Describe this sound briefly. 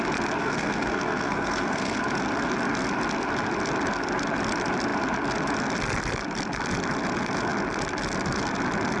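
Steady engine and wind noise from a vehicle being ridden along a city street.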